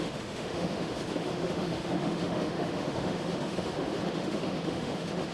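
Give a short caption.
Steady noise of a car driving in rain on a wet road, heard from inside the cabin: tyres on the wet road and rain on the car.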